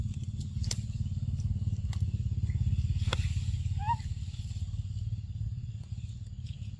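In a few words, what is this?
rumble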